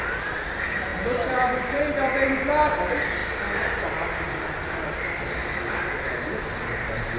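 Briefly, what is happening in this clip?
Several 1:10 electric RC touring cars with 17.5-turn brushless motors racing together.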